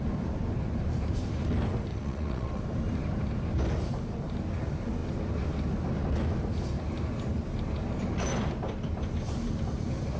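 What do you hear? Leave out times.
Eizan Cable Line funicular car running on its rails.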